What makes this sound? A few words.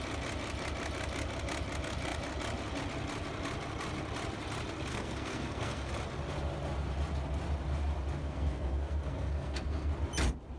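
bulldozer engine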